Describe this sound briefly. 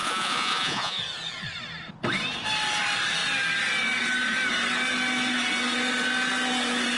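Circular saw running and cutting through wood.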